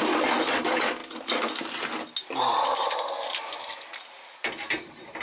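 Metal hand tools clinking and clattering against each other, with many sharp metallic clicks and a faint ringing.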